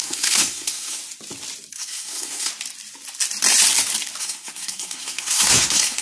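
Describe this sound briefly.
Plastic wrapping crinkling and rustling as it is handled and pulled off a motorcycle rim.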